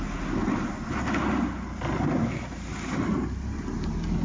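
Chevrolet Malibu driving slowly along a dirt road, heard from the open trunk: the engine runs low and steady under uneven rumbling bursts of noise from the road and wind on the microphone.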